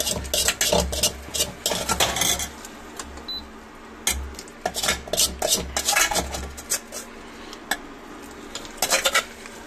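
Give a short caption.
Metal spoon scraping and clinking against a steel bowl and pan.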